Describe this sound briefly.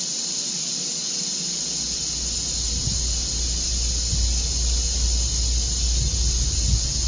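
A steady high-pitched hiss throughout.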